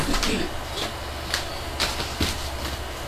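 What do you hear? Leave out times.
Soft footsteps and light knocks growing fainter as a person walks away from the microphone, over a low rumble.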